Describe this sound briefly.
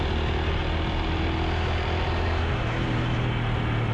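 Honda Super Cub C125's single-cylinder four-stroke engine and exhaust running while riding on the road, with wind and road noise.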